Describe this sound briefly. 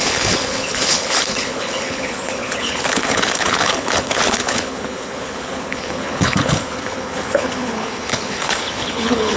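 Honeybees from an opened hive buzzing in a steady hum, with a few sharp knocks and scrapes of wooden hive boxes and frames being handled.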